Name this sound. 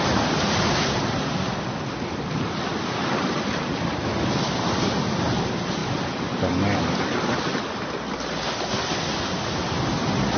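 ocean waves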